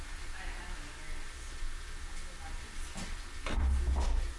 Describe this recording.
Between Schwabacher Building and former Scandinavian-American Bank (Yesler Building). Group heads towards walk-in vault. Standing directly underneath purple glass in sidewalk. "Bill Speidel's Underground Tour" with tour guide Patti A. Stereo mic (Audio-Technica, AT-822), recorded via Sony MD (MZ-NF810).